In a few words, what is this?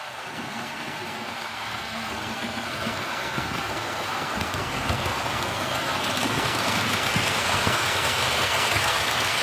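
model train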